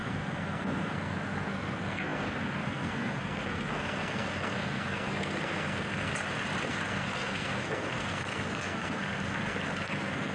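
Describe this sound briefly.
High-reach demolition excavator crunching through a concrete building: a steady, dense crackle of breaking concrete and trickling rubble over the low hum of the machine's diesel engine.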